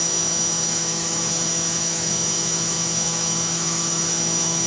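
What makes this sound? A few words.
propeller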